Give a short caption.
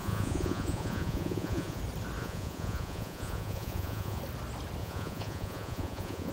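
Doves cooing in series of low hoots, over a faint fast-repeating higher chirping.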